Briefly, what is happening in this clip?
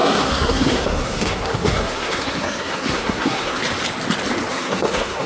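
Shallow stream running over rocks, with splashes from wading and from a cast net being thrown into the water and dragged back. Wind gusts hit the microphone now and then.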